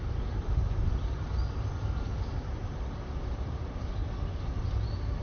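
Outdoor ambience: a steady low rumble of wind on the microphone, with a faint short bird chirp about one and a half seconds in and again near the end.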